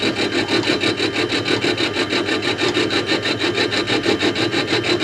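End mill on a small milling machine taking a light cut across the port face of a cast-iron Stuart S50 steam-engine cylinder casting: a steady grinding cut with a rapid, even pulse as the cutter turns.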